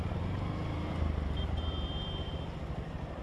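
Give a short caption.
Motorcycle ridden through floodwater, its engine running steadily with water washing around the wheels.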